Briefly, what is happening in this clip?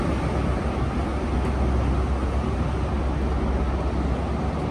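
Departing High Speed Train.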